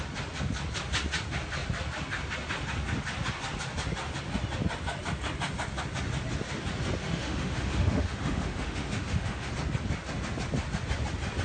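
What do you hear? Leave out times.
Steam-hauled passenger train (locomotives 5917 and 3642) running, heard from an open carriage window: steady wheel-and-rail rumble with clickety-clack over rail joints and points, and some steam hiss.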